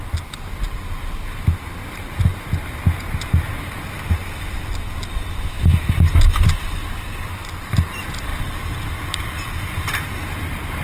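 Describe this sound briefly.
Wind rushing over a helmet-mounted camera's microphone and tyre hiss on wet asphalt as a mountain bike rolls down a road, with frequent low thuds from bumps.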